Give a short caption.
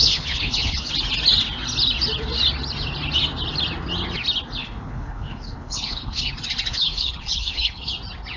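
Wild birds chirping and singing.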